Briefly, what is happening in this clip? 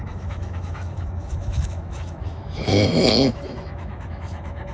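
Airedale terrier panting hard as she worries a snake in the grass.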